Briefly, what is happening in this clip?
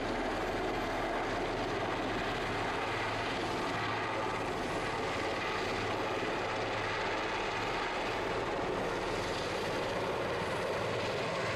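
A large helicopter carrying a bucket on a long line, flying low and hovering overhead. Its rotor and turbine noise is loud and steady throughout.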